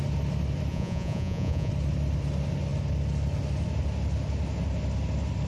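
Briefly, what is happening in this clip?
Steady road noise of a moving vehicle heard from inside the cabin: a continuous low engine and tyre rumble at motorway speed.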